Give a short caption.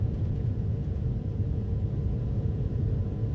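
Cabin noise of a Boeing 777-200 with Rolls-Royce Trent engines taxiing: a steady low rumble with a faint steady hum over it.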